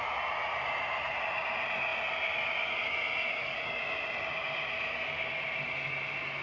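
Hornby model trains running on the layout's track: a steady mechanical whir of small motors and wheels on rail, as a second model train runs past close by.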